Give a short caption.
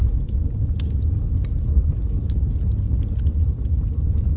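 Logs burning in a fireplace: irregular sharp crackles and pops over a steady low rumble of the flames.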